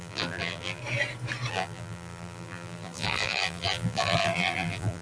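Computer keyboard keys being typed, a few scattered clicks and then a short run of louder keystrokes about three seconds in, over a steady low electrical hum.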